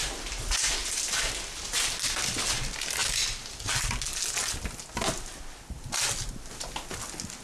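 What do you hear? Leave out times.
Footsteps crunching irregularly over a floor littered with broken plaster and paper, at a walking pace.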